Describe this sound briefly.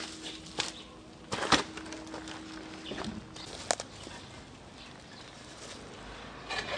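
Old terracotta barrel roof tiles and weathered wooden boards being shifted and handled on a pile: scattered knocks and clinks.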